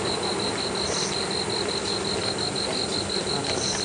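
Insects chirping: an even, high pulsed trill of about six pulses a second, with a short higher buzz twice, over a steady low background noise.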